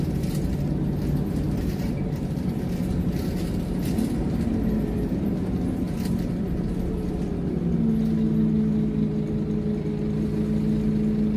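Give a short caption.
Scania OmniLink single-deck bus running on the road, heard from inside the rear saloon: a steady diesel engine and drivetrain rumble.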